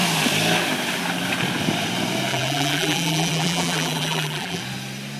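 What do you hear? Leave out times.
John Deere Gator utility vehicle's engine running as it drives in circles.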